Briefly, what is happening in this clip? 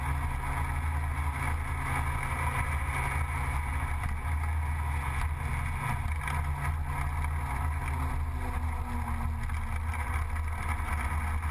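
Gilera Runner 180 scooter engine running steadily at cruising speed, a continuous low drone mixed with road and wind noise.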